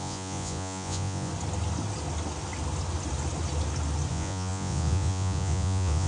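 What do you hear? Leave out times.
Steady trickling and splashing of aquarium water, the kind of flow a filter return makes falling into the tank.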